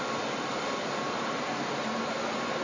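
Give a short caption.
Five-roller solventless silicone coating machine running: a steady, loud mechanical hiss and hum of the line in operation, with faint steady tones under it and no change in level.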